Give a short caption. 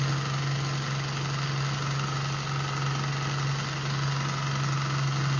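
Vertical Bing toy steam engines running steadily, driving belt-driven model workshop tools that load them down.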